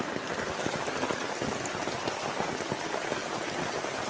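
Rain falling steadily on standing floodwater: a continuous hiss with a dense scatter of small drop ticks on the water surface.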